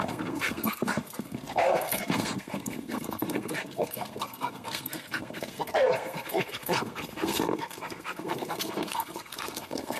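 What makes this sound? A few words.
dog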